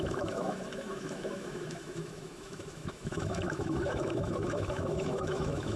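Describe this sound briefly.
A scuba diver breathing underwater through a regulator.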